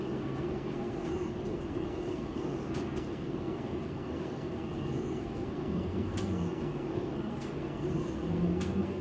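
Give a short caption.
People's voices talking over a steady low mechanical rumble.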